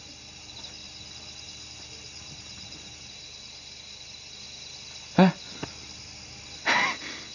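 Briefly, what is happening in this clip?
Crickets chirping steadily in the background.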